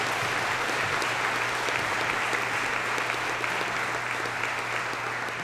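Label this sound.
applause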